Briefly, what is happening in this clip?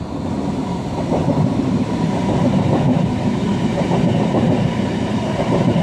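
Rhein-Ruhr-Express electric multiple unit, a Siemens Desiro HC, passing below. Its wheels clatter over the rail joints in a regular clickety-clack, over a steady electric whine.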